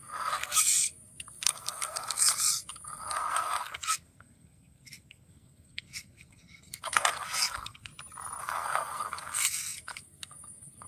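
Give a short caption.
Small RC cars' electric motors and gears whining in repeated short throttle bursts, with the tyres scrabbling and scraping over dirt. In the last part the motor whine turns steadier and continuous.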